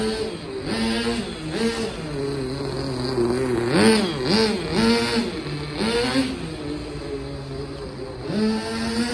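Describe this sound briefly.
Kyosho ZR1 FR radio-controlled car's motor whining up and down in repeated throttle bursts as it accelerates and slides, with short hissy surges from the tyres scuffing the concrete during drifts.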